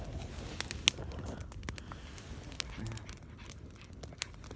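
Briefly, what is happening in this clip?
Wood campfire crackling, with frequent small pops and snaps throughout.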